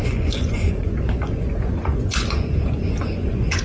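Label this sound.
chewing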